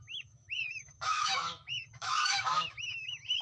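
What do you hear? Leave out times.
Several goslings peeping over and over, calling to their siblings and mother.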